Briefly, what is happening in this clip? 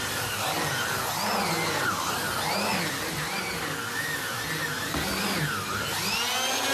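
Numatic Henry HVR200 vacuum cleaner running on its 620 W single-speed motor, pushed over carpet with an Airobrush turbo head.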